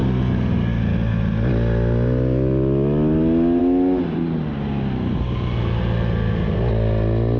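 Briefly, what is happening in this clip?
Honda CRF150R's single-cylinder four-stroke engine revving hard through the gears: its pitch climbs, drops back at each upshift and climbs again.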